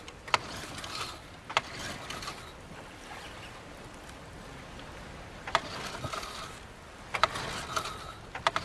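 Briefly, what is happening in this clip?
A small boat being handled on water: irregular knocks over a wash of water noise.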